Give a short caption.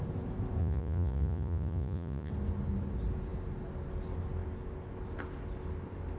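Low rumble of trams and road traffic at a city tram stop.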